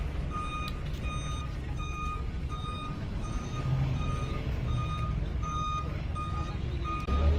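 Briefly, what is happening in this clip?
A truck's reversing alarm beeping at an even, steady rate over city traffic noise.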